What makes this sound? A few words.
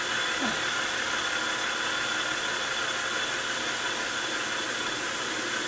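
metal lathe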